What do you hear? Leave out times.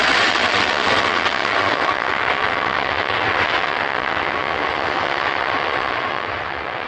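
Boeing 767-300ER landing: the roar of its twin turbofans (GE CF6-80C2 engines) builds as the jet rolls down the runway toward the camera.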